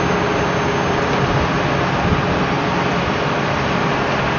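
A large mobile crane's diesel engine runs steadily as it hoists a modular home section.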